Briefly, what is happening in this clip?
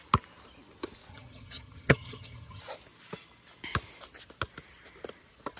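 Basketball bouncing on a concrete court: a handful of sharp, irregularly spaced bounces.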